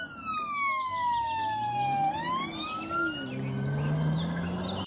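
Police car siren on a slow wail, its pitch sliding down and then back up, while the car's engine revs up as it pulls away. The sound cuts off abruptly near the end.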